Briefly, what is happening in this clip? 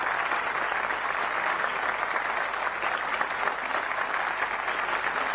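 Audience applauding steadily.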